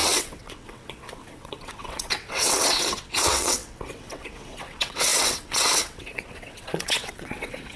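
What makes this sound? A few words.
slurping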